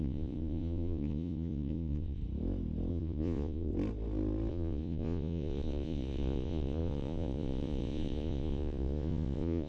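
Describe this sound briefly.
Motocross bike engine revving hard, heard up close from on the bike, its pitch rising and falling over and over as the rider accelerates, shifts and backs off through the turns. A few knocks and rattles come through over the rough track.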